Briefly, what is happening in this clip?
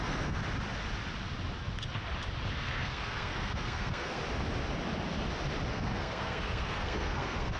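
Ocean surf washing onto a sandy beach, a steady noisy rush, with wind buffeting the microphone and adding a low rumble.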